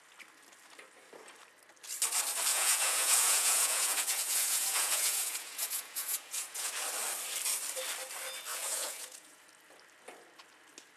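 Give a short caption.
Garden hose spray nozzle jetting water onto a metal go-kart frame, a loud hissing spatter.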